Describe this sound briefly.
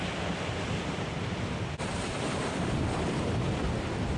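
Sea surf washing and breaking against a rocky shore, a steady rushing noise, with wind buffeting the microphone.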